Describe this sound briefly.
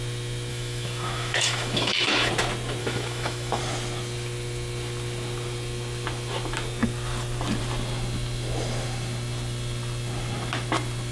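Clatter of small metal tools and pins being handled in a metal tool cart: a few scattered clicks and knocks.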